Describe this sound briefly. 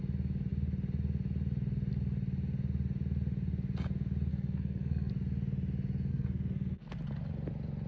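A small engine running steadily with an even low pulsing.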